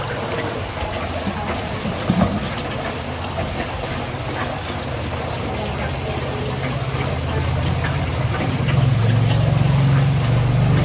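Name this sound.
water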